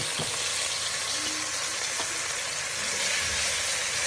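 Marinated chicken pieces sizzling and spattering in hot oil in a pot, with a couple of light spatula knocks near the start as the pieces are stirred.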